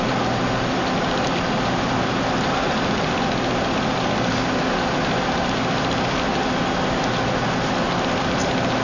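A steady low mechanical hum with a constant buzz in it, and a few faint light ticks.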